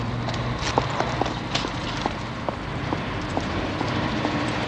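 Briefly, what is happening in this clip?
A car engine running and passing on a street.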